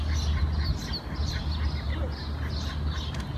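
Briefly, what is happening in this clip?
Brood of mallard ducklings peeping: many short, high-pitched peeps in quick succession.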